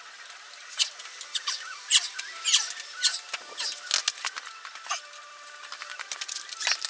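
A wrench working on the bolts of a tractor's steel frame: irregular sharp metal clicks and clinks with short squeaks, one squeak held for over a second past the middle.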